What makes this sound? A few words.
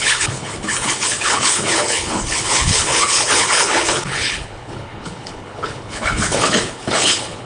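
sanding disc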